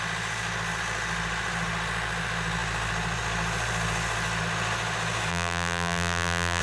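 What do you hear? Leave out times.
Massey Ferguson 3075's 90 hp turbocharged Perkins diesel engine working under load while pulling a three-furrow Vogel & Noot plough through light fen silt.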